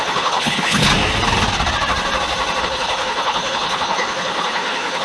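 The 390 V8 of a 1974 Ford F-350 running at idle, fed with gasoline poured from a can straight into the carburetor, its exhaust pulsing evenly. It gives a brief louder burst about half a second in.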